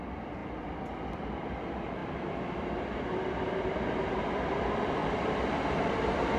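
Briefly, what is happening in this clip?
A train passing on a far track under the station roof.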